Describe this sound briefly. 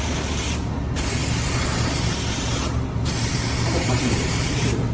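Aerosol can of clear coat spraying onto a car bumper.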